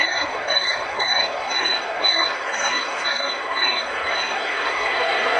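Overflow alarm buzzer on a steam boiler's water-level control panel beeping about twice a second, signalling that the water has reached the overflow level; the beeping stops about three and a half seconds in, leaving a steady background noise.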